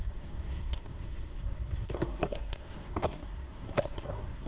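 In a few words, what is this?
insects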